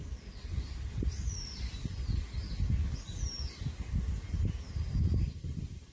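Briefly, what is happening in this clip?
Small birds chirping in short high calls.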